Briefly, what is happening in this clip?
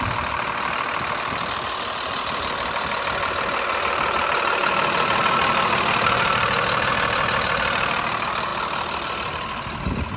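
Mercedes diesel engine of a 2006 Freightliner truck idling steadily.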